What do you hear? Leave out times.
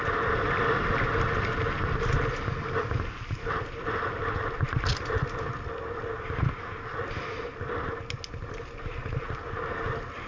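Mountain bike rolling fast down a loose gravel and dirt track.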